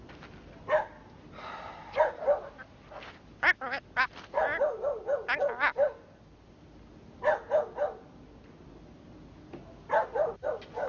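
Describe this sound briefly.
A dog barking in quick runs of short yaps.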